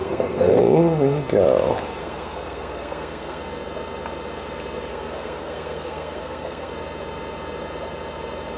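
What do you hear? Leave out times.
Steady faint electrical hum.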